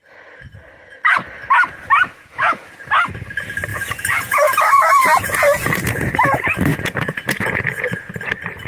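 A pack of hunting dogs barking in quick separate barks, then a denser run of overlapping barks and yelps. A short, loud burst of noise comes near the end.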